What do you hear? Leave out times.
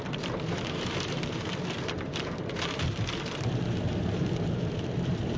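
Rain hitting a moving car's windscreen and body, over steady road and engine noise.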